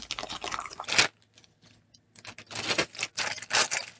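Handling noise from items being moved and a box rummaged through: one sharp click about a second in, then a run of irregular rustling, crinkling clicks from about two and a half seconds on.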